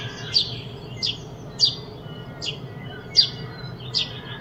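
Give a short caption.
Songbirds singing.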